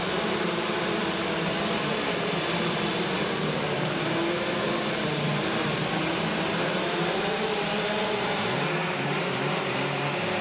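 Several two-stroke chainsaws running at once as carvers cut into logs, their engines revving up and down in overlapping pitches.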